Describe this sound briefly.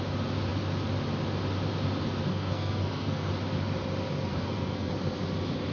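Hydraulic excavator's diesel engine running steadily, heard from inside the operator's cab while the machine works its boom and bucket.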